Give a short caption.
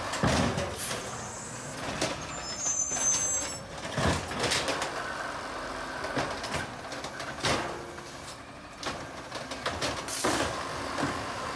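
Automated side-loader garbage truck emptying wheeled trash carts, its engine and hydraulics running.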